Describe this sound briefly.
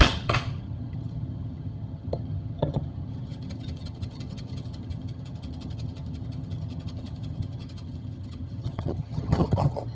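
Scattered knocks and clinks of cookware being handled at an enamel roasting pan.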